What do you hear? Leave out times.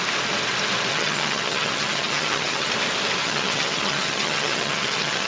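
Heavy rain mixed with pea-sized hail pouring down in a steady, dense hiss.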